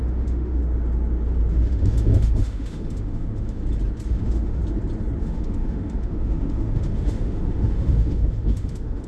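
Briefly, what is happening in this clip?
Road and engine noise of a Ford camper van on the move, heard from inside the cab.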